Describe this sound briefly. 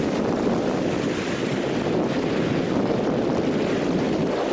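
Car driving through deep floodwater, water rushing and spraying against it loudly.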